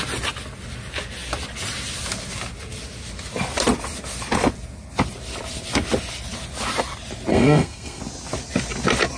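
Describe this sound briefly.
A disinfecting wipe rubbing and scrubbing over a car's plastic center console, leather shift knob and dashboard trim.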